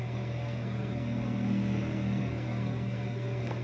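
Background road traffic: a vehicle engine's drone swells and fades between about one and two and a half seconds in, over a steady low hum.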